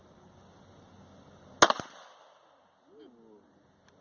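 Single shot from a Defenzia M09 less-lethal pistol firing a rubber impact round, a sharp crack a little under two seconds in, followed by a fainter second crack and a short echo. A brief voice sound follows about a second later.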